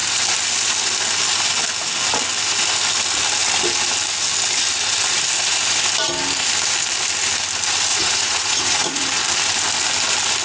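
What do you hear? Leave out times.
Chicken gravy sizzling steadily in a cooking pot, with a few light clinks of a spoon against the pot.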